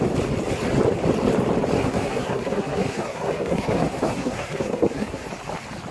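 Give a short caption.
Wind buffeting the microphone over rushing water and a steady low boat-engine hum.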